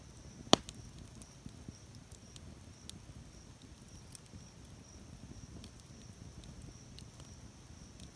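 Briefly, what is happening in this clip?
Wood campfire crackling, with scattered sharp pops.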